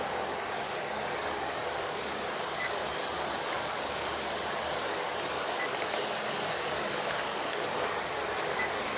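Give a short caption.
Steady outdoor background hiss, with a few faint high chirps and light ticks over it.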